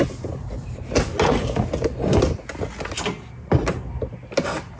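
Irregular clicks and knocks from handling things around an open engine bay, about seven in all and loudest a second or two in.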